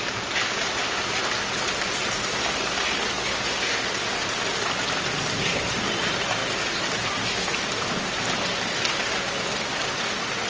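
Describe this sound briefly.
Monsoon rain falling steadily on a terrace floor.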